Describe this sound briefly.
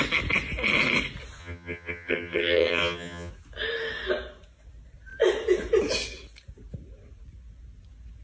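Black Chihuahua snarling and growling in three rough bursts as another dog paws at its face.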